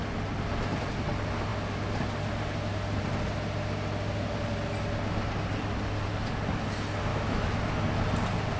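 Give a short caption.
Volvo B7RLE bus heard from inside the saloon on the move: steady engine hum and road noise.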